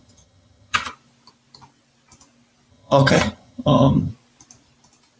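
Computer mouse clicks: a sharp click at the start, another about half a second in, and a few faint ticks after.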